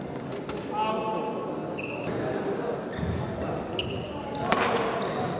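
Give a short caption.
Sports shoes squeaking sharply on a badminton court in short chirps, with a few sharp hits.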